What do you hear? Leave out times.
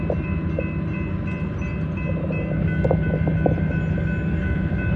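Railroad grade-crossing warning bell ringing steadily over the low rumble of a passenger train moving away.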